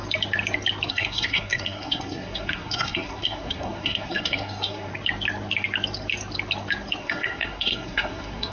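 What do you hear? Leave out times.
Quick, irregular water drips and bubbles over a steady low hum.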